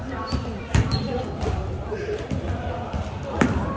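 Basketball bouncing on a gym floor, with two loud bounces, one about a second in and one near the end, amid players' voices.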